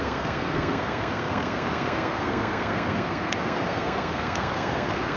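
Steady rushing of a fast-flowing river's current, with a couple of faint clicks around the middle.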